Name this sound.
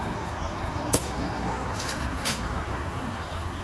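airsoft rifle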